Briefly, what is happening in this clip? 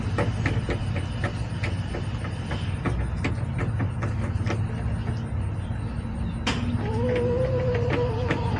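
Chickens pecking at a hard surface.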